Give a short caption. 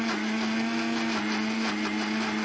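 Electric mixer grinder with a stainless steel jar running steadily, grinding vegetables with a little water into a thick paste.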